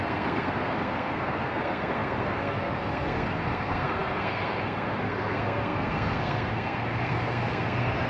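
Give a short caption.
Jet engines of a Boeing 777-300ER at low taxi power as it lines up on the runway: a steady rushing noise with a faint whine.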